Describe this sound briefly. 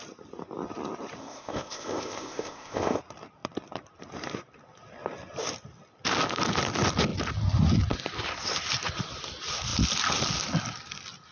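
Close, irregular rustling and crackling of leaves, dry straw and plastic mulch being handled by gloved hands while weeding.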